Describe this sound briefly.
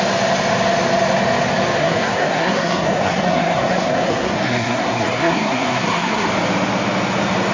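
Liebherr R 996 mining excavator running steadily under load as it digs and swings, slowly growing quieter over the stretch.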